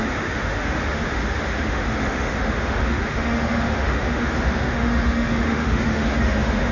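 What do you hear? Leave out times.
Shallow stream water running and rippling over stones, with wind buffeting the microphone.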